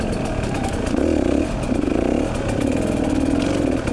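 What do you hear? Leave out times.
Two-stroke engine of a 2018 Husqvarna TE150 enduro bike under way, its revs rising and falling again and again with the throttle. Its carburettor's failed jet block gasket has just been replaced, and it pulls cleanly at low throttle instead of burbling.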